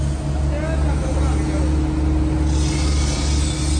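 A belt-driven polishing wheel shaft runs with a steady, evenly pulsing low hum, and a rush of hiss comes in about three seconds in as a knife blade is held to the wheel.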